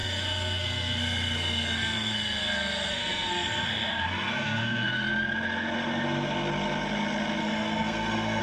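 Unlubricated 3D-printed ASA helical gear train whining at high speed, a dense mix of steady tones. About four seconds in the tones glide in pitch and the highest whine drops away, leaving a lower hum as the gears run down.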